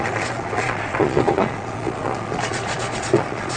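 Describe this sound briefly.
Paper shop towel rubbing and rustling over pinball chime-box coils as old coil dust is wiped off.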